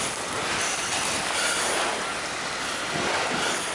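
Steady rushing street noise in a snowstorm: passing traffic and wind on the microphone.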